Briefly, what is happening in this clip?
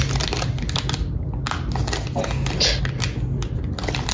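Crinkling and crackling of a Score football card pack's plastic wrapper as fingers pull and pick at its sealed top, trying to tear it open by hand. The seal is stubborn. The crackles come irregularly.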